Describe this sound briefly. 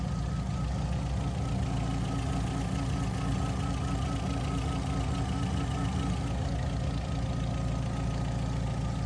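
Volkswagen 1.6 SR four-cylinder engine idling steadily, heard up close in the engine bay, with a leak that the owner is listening for and cannot yet locate.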